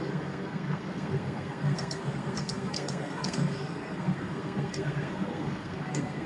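A few soft, scattered computer mouse clicks over faint room hiss.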